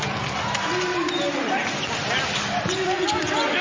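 A basketball bouncing on a hardwood court as it is dribbled up the floor, with voices from the players and crowd in the arena.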